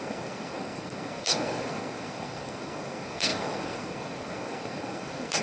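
Three short, sharp clicks, evenly spaced about two seconds apart, against near silence.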